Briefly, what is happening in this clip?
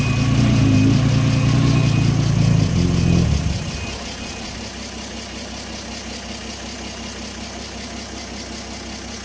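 Heavy construction machine's diesel engine running loud.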